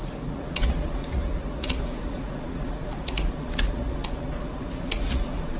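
Scattered short, sharp clicks from a computer keyboard and mouse, about eight in all, some in quick pairs, over a faint steady low hum.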